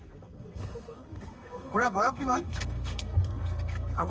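A vehicle's engine comes in about two-thirds of the way through and runs with a steady low rumble, heard from inside the cabin. A short burst of a man's voice comes just before it.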